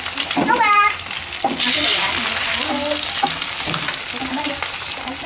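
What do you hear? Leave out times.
Scrambled eggs frying in hot oil in a frying pan, sizzling while a wooden spatula stirs and scrapes them around the pan.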